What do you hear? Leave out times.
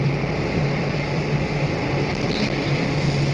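Car tyres humming on an open steel grid bridge deck, heard from inside the car: a steady hypnotic drone over road noise.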